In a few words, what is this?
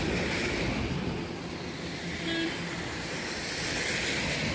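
rain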